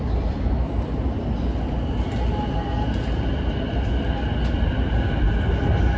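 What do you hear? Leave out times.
Interior of a JR East E233 series (0-subseries) electric train starting to pull away, heard from inside the car.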